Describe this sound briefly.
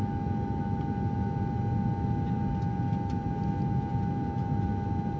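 Steady low rumble of a vehicle in motion, with a constant whine above it and no break or change.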